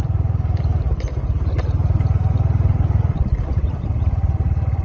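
Small motorbike engine running steadily under way on a rough dirt field track, with a couple of light knocks from the bumps about a second in.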